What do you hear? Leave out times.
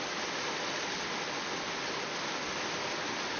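Mountain river rushing steadily over granite slabs and through a small white-water chute.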